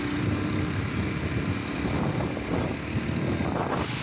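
Engine and road noise from a moving vehicle in traffic, steady throughout, with a low steady hum in the first second.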